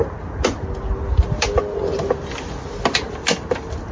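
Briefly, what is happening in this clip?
About nine sharp, irregularly spaced metallic clicks and knocks as a Suzuki RM85 dirt bike is handled before a cold start. The engine is not running.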